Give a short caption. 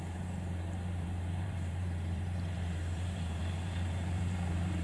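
Eurocopter EC225 Super Puma twin-turbine helicopter lifting off and climbing away at take-off power.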